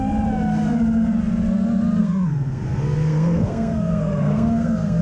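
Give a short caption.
FPV quadcopter's motors and propellers whining, several close pitches sounding together.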